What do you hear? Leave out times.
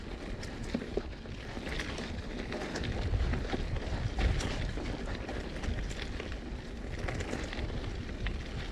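Wind buffeting an action camera's microphone during a mountain bike ride, with the tyres rolling and the bike rattling over a rough singletrack trail.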